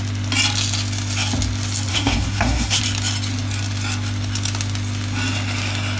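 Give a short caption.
A potato omelette of fries in beaten egg sizzling steadily in a frying pan over a gas burner, over a steady low hum.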